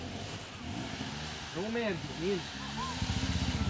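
Enduro motorcycle engines running as riders struggle up a rocky creek gully, with a person giving a few short shouts about two seconds in. An engine revs up louder near the end.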